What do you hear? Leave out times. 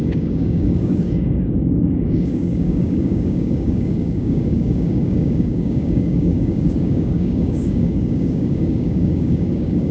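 Steady low cabin noise of a Boeing 737-900ER in the climb after takeoff: its CFM56-7B turbofans and the airflow over the fuselage, heard from inside the cabin beside the wing.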